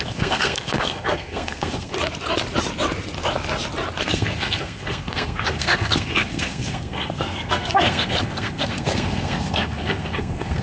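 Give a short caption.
A group of puppies panting as they romp and wrestle, with scattered short knocks and scuffles.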